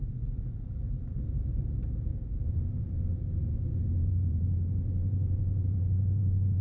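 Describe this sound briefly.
Scania S520's V8 diesel engine running as the heavily loaded truck drives, heard from inside the cab as a steady low drone.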